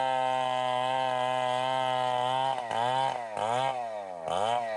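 STIHL chainsaw running steadily under load as it rips a mahogany plank. About two and a half seconds in, its revs drop and climb again several times, then sink gradually near the end.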